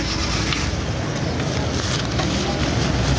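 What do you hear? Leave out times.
Busy street ambience: a steady rumble of passing traffic with faint voices in the background.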